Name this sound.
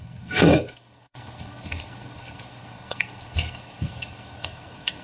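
kinetic sand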